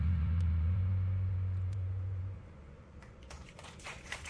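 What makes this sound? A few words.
band and applause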